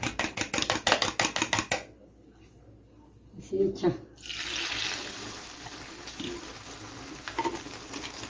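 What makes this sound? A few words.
frying egg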